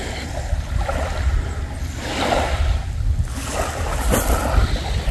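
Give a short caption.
Wind buffeting the microphone in a steady low rumble.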